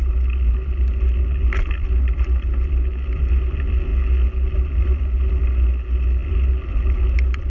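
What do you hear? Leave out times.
Wind buffeting a bike-mounted action camera's microphone during a mountain bike ride on a gravel track, with a steady low rumble and the crunch of tyres rolling over the gravel. A few sharp knocks from bumps in the track.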